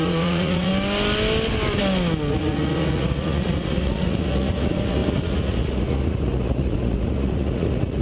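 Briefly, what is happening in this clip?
1987 Toyota MR2's 1.6-litre twin-cam four-cylinder engine accelerating hard.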